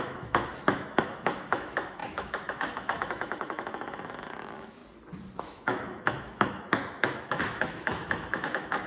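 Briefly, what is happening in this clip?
A plastic table tennis ball bounced rapidly on a racket: several runs of quick pings separated by short pauses.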